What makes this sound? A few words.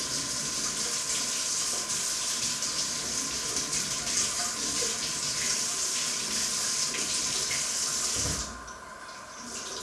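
water tap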